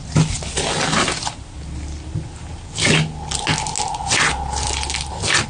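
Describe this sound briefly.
Hands pressing and kneading a large clay slime studded with small beads, giving irregular crackling pops and crunches.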